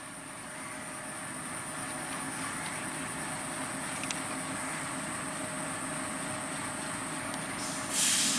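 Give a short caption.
WDM-3A diesel locomotive hauling an express train, approaching slowly with its engine running steadily, over a constant high-pitched whine.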